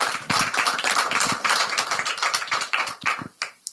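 Audience applauding: a dense patter of hand claps that dies away just before the end.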